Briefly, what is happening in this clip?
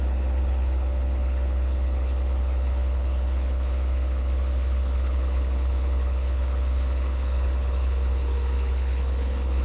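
Engine-room machinery running with a steady low drone and constant hum, like an engine at idle. A few faint metal ticks from hand tools working a seized clamp in a vise come through it now and then.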